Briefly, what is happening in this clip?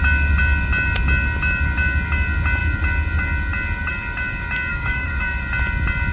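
Railroad crossing warning bell ringing continuously while the crossing signals are activated.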